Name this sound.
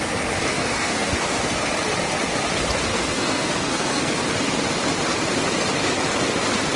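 stream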